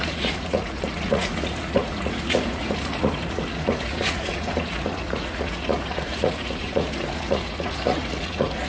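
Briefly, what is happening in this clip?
Chicken masala sizzling in a clay pot.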